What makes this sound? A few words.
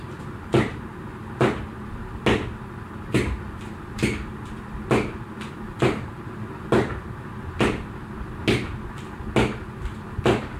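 jump rope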